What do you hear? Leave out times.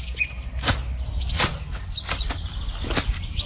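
Small birds chirping.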